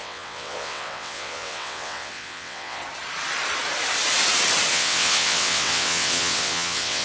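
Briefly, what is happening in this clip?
Cooking-oil fire.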